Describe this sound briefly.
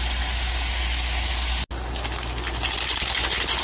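Kitchen cooking sounds at a frying pan.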